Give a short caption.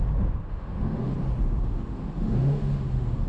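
BMW 330i's turbocharged four-cylinder engine with its stock exhaust, pulling under acceleration.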